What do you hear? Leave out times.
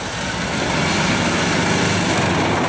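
Pezzolato PTH 1200/820 truck-mounted drum wood chipper, powered by its 480 hp MAN engine, running under load as it chips branches and logs.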